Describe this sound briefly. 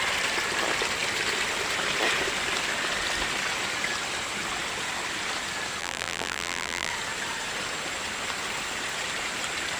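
Steady rushing of flowing water, like a stream or rain runoff, with no break in it.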